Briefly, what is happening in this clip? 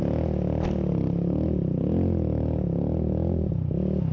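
Sport quad's engine running hard on sand dunes, close to the on-board camera, its pitch rising and falling over and over as the throttle is opened and eased off.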